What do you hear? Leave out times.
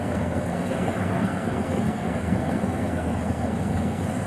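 Kubota DC-93 rice combine harvester running steadily as it cuts rice and tracks through soft, sticky paddy mud: the diesel engine and threshing machinery working under load.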